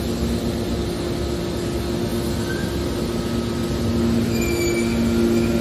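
Hydraulic scrap-metal baler running: the electric motor and hydraulic pump drone steadily with two held tones. It grows a little louder about three and a half seconds in, and a few short high squeals follow near the end.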